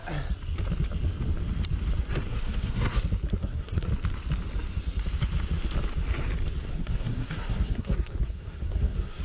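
Mountain bike riding fast downhill on a dirt singletrack: a steady wind rumble on the microphone, with tyre noise on the dirt and frequent clicks and rattles of the bike over bumps.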